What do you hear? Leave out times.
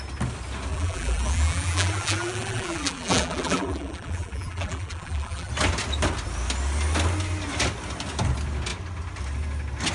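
Natural-gas engine of an Autocar WX garbage truck revving up and down again and again to drive the hydraulics of its Amrep automated side-loader arm, over a low rumble, getting louder as the truck comes close. Short air-brake hisses and clanks come in between.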